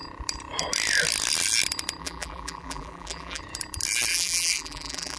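Spinning reel's drag clicking in two long runs of rapid clicks as a hooked lake trout pulls line off against it.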